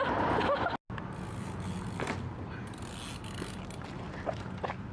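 A run of short high squeaks that cuts off abruptly about a second in. Then a Rocker mini BMX rolls on pavement: steady tyre and road noise with a few sharp clicks.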